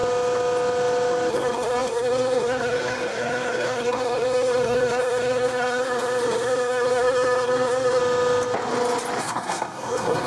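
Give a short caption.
Automatic crimped wire mesh weaving machine running: a loud, steady whine over mechanical clatter and hiss.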